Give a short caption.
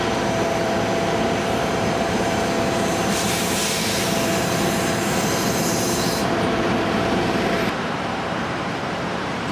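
Busy city street traffic: buses and cars running through an intersection, with a steady engine hum carrying several held tones.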